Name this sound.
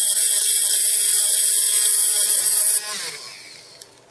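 rotary tool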